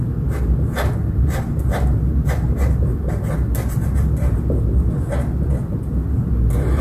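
Sharpie marker writing on paper, its felt tip rubbing across the sheet in short, irregular strokes as large letters are written, over a low steady hum.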